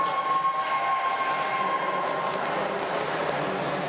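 Steady echoing crowd and splashing noise in an indoor pool hall, with a single steady high tone held for about three seconds that stops abruptly partway through.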